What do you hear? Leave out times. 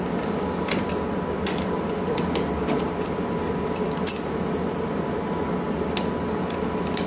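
Scissors snipping through a plush toy's fur: scattered short snips and clicks over a steady background hum.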